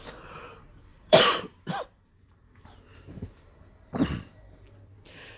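A person coughing twice, sharp and short, with softer rustling of silk saree fabric being unfolded between the coughs.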